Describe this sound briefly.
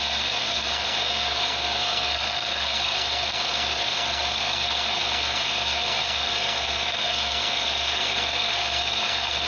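Film projector running: a steady mechanical whir with a low, pulsing hum underneath.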